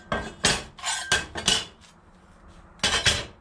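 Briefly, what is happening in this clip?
Cut pieces of thin sheet steel clattering against each other and the wooden floorboards as they are set down and handled.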